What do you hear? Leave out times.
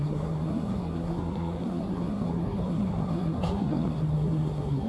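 Motor vehicles driving slowly on a rough road: continuous engine drone and road rumble.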